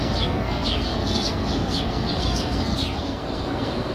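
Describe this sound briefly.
CSX freight train of tank cars rolling away, its rumble slowly fading, with birds chirping throughout.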